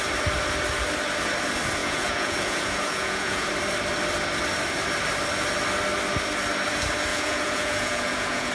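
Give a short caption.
Boat hoist running steadily with a constant mechanical hum and a few held tones, lowering a Gib'Sea 302 sailboat hanging in its slings into the water.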